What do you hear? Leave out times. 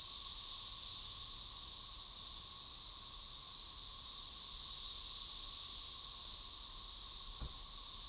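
Chorus of Cassini 13-year periodical cicadas (Magicicada tredecassini).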